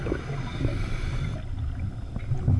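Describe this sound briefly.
A scuba diver breathing through a regulator underwater.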